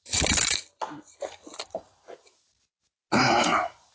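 A sharp, breathy grunt as a forehand disc golf throw is released, then a few faint crunches of footsteps on dry pine straw and twigs, and a second short groaning breath near the end at a shot that went badly.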